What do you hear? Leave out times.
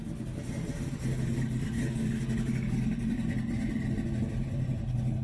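Engine of a classic pickup truck running as it drives slowly past close by and pulls away.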